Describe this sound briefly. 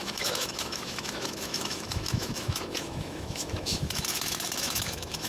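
Wolf Garten scarifying rake's sharp metal blades dragged back and forth through loose soil and dead grass, a dense run of gritty scrapes and clicks as it churns the soil.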